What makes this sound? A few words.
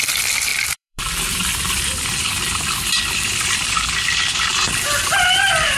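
deep frying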